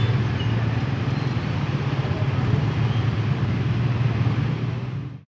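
Steady road-traffic noise of idling motorcycle and car engines, a low hum with street noise over it, cut off abruptly about five seconds in.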